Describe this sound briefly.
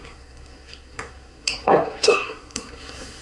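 Tableware sounds of a meal: chopsticks and utensils clinking and knocking against ceramic bowls and a pan as food is served.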